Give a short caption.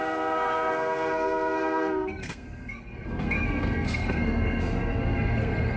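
Air horn of an EMD SD75I diesel locomotive sounding for a level crossing: a long blast, a short one.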